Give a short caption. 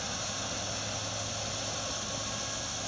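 Harvest machinery running: a Case IH 8010 combine harvester and tractor engines droning, the sound changing abruptly several times.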